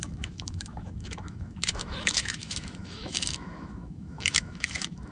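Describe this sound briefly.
A steady low rumble of wind on the microphone.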